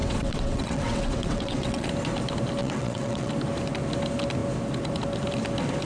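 Office ambience of computer keyboards being typed on: quick, irregular key clicks over a faint steady hum.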